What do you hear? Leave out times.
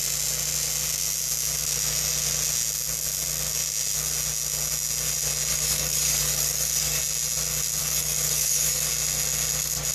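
Electric arc welding square steel tubing to a steel plate: a steady crackling hiss over a low hum.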